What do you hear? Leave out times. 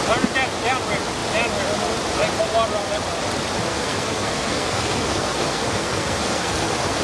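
Steady rush of river water pouring over a low rock ledge and through shallow rapids, with a few brief louder moments now and then.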